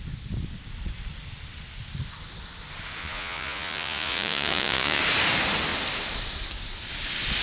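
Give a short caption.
Small waves breaking and washing up a sandy beach.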